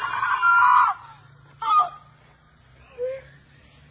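A woman screaming: one long, loud, steady-pitched scream that breaks off about a second in, then a short cry about two seconds in.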